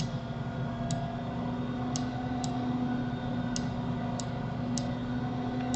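Computer mouse clicking: about nine sharp, single clicks at irregular intervals, over a faint steady hum.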